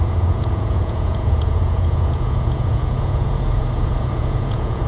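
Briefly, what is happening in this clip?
Cummins L9 diesel engine of an Alexander Dennis Enviro500 MMC double-decker bus idling while the bus stands still, heard from inside on the upper deck.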